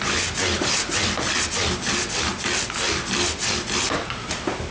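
A fabric cloth rubbed rapidly back and forth along the edge of a guitar neck, buffing wax residue off the filled fret ends: a rhythmic swishing of about four strokes a second that eases off near the end.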